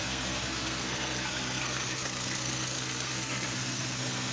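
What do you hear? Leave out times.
A Massey Ferguson 240 tractor's diesel engine running steadily under load, belt-driving a flour grinding mill, with the mill's even grinding noise over the engine note.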